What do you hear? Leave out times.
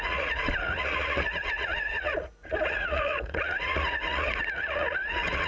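RC rock crawler's electric motor and gears whining, the pitch wavering up and down with the throttle, with occasional knocks as it climbs over rocks.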